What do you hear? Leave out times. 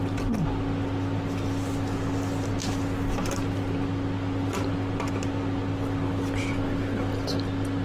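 Scattered light clicks and taps as a 3D-printed plastic idler body and small screws are handled on a tabletop, over a steady low hum.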